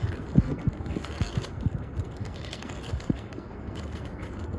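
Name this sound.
knocks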